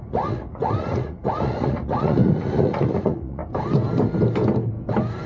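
Newly installed electric anchor windlass run downward in repeated bursts from its handheld control, about eight in all. Each burst starts with a rising whine as the motor spins up. The first few are short and the later ones last up to about a second. The windlass clutch is not tight enough.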